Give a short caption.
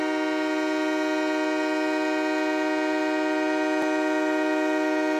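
Utah Grizzlies' hockey goal horn.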